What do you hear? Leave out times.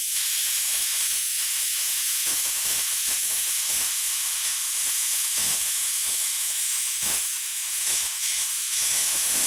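Handheld plasma cutter cutting a metal motor mounting plate.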